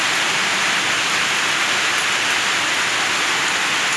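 Beaten egg sizzling steadily as it fries in hot margarine in a pan.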